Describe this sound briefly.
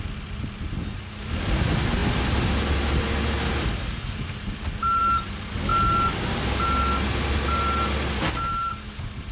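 2013 Case 580N backhoe loader's diesel engine running as the machine is driven, with its back-up alarm sounding in three runs of about five evenly spaced beeps.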